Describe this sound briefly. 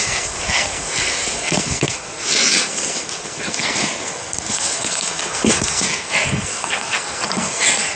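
A dog playing with a snow shovel in snow: snow crunching and scraping, and a few sharp knocks of the shovel.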